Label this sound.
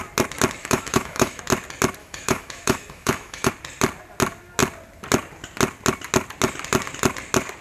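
paintball marker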